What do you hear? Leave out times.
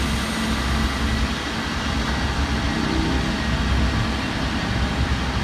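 Endeavour-class diesel railcar set running at low speed as it moves off along the platform: a steady low diesel hum.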